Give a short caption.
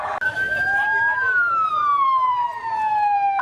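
Police siren cycling through its modes: a rapid warble.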